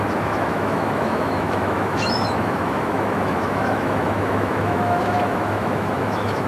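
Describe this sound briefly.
Steady outdoor background noise with a constant low hum, and faint bird chirps several times over it.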